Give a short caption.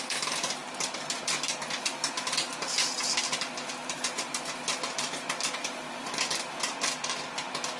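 Popcorn popping in the kettle of a commercial popcorn machine.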